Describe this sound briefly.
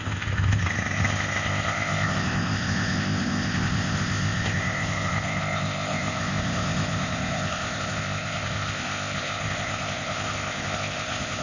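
Eicher tractor's diesel engine running steadily at raised revs, with a high whine above the engine note, while it tips its loaded trailer.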